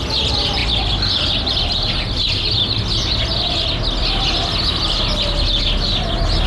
Berlin, Kastanienallee, bird wall - berlin, kastanienallee 86, bird wall
On the street at the entrance of an occupied house. The sound of birds that are nested at the green fassade of the building.
In the background the street traffic noise.
soundmap d - social ambiences and topographic field recordings